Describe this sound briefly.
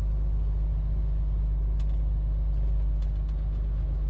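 MAN TGX 470 truck's straight-six diesel running at low city speed, heard inside the cab as a deep, steady rumble. Its pitch steps up and down.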